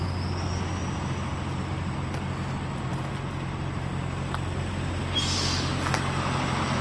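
Idling diesel of a tractor-trailer rig: a steady low drone. A short hiss comes about five and a half seconds in.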